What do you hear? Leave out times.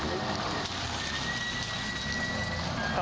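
Rally car engines revving hard, the pitch climbing and dropping again and again through gear changes.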